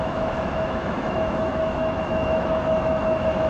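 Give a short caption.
Embraer E175's GE CF34 turbofan engines running with a steady whine.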